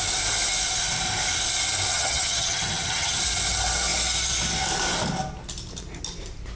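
Spring-loaded stone cylinder hone spun by a cordless drill in a WD-40-wetted cylinder bore of a Honda CBX 1000 engine, the stones scraping the wall with a steady hiss as it is worked back and forth to break the glaze and lay down cross-hatching for the rings to seat. The hiss stops about five seconds in, followed by a few clicks as the hone is pulled out.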